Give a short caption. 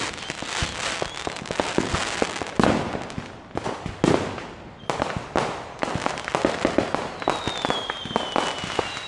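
Fireworks display: a rapid, irregular series of sharp bangs from aerial shells bursting.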